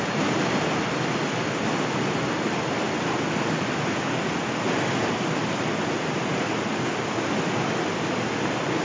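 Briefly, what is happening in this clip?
Flowing river water rushing steadily, an even hiss with no pauses.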